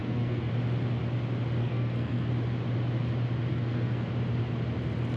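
Steady rushing of water at the foot of a dam, with a low, even hum underneath.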